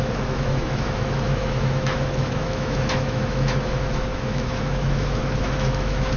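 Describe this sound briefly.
Steady mechanical hum with one constant tone running over it. A few light clicks and ticks are scattered through, typical of charcoal and tongs at a grill.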